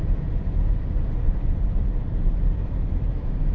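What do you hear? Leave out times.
Scania K113CLB coach's rear-mounted straight-six diesel droning steadily at cruise with road and tyre noise, heard inside the passenger cabin. A faint steady whine rides over the drone.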